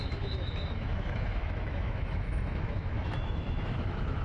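Steady wind rush on the microphone mixed with motorcycle and road traffic noise while riding.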